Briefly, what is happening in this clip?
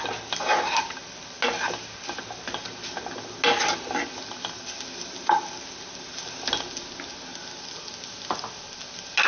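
Wooden spatula stirring and tossing macaroni in a non-stick kadai, with irregular scrapes and knocks against the pan.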